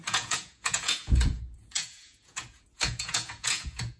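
Bolt of a bolt-action rifle being slid into the action and worked: runs of sharp metallic clicks in several clusters, with one heavier clunk about one and a half seconds in. It is being checked for smooth function after assembly.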